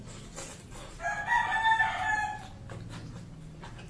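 A rooster crows once in the background, a single pitched call of about a second and a half starting just over half a second in, over faint chewing clicks and a low steady hum.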